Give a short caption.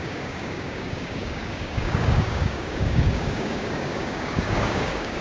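Ocean surf.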